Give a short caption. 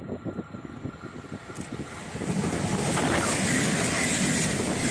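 Deutsche Bahn ICE high-speed train passing close by, its wheels rolling on the rails.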